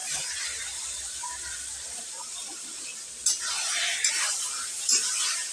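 Raw mutton and potato pieces going into hot masala in a metal kadai, with a faint sizzle. About three seconds in, a spatula starts stirring: several sharp metal knocks against the pan over a louder sizzle.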